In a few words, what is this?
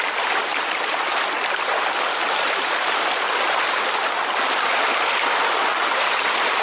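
water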